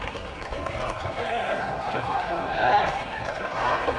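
Several distant voices shouting and calling across an outdoor soccer pitch, short calls overlapping one another over open-air background noise.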